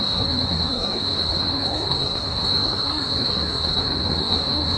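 Steady, high-pitched chirring of night insects, unbroken throughout, over a low steady rumble and faint distant voices.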